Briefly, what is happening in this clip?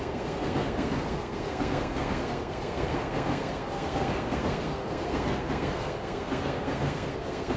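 Playback of a field-recording ambience mixed from Schoeps, DPA and Sennheiser microphones: a steady, dense rumbling noise with a heavy low end.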